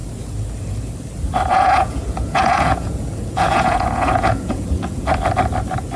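Electric sewing machine stitching in four short bursts, each a second or less, as the foot pedal is pressed and released; the last burst has a rapid run of needle strokes.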